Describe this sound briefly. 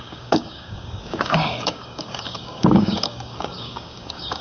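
Chainsaw chain links and bar clinking and rattling in irregular metallic clicks as the chain is handled and seated on the bar and sprocket before tensioning, with the engine off.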